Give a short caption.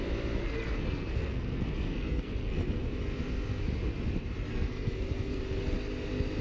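Honda CRF1000L Africa Twin's parallel-twin engine heard onboard at high speed under heavy wind buffeting on the microphone.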